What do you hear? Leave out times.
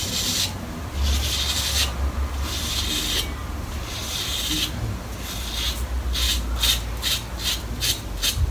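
Gem Micromatic single-edge safety razor scraping through lather and stubble on the scalp, faint, in a series of strokes.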